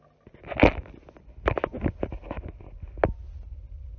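Handling noise: a rustle about a second in, then a run of sharp clicks and knocks, then near the end a low steady rumble of a pot of water boiling on the stove.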